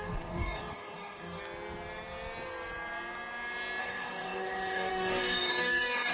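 Radio-controlled model airplane engine and propeller buzzing in flight, a steady pitched drone that grows louder over the last few seconds as the plane flies close, its pitch starting to drop near the end as it passes.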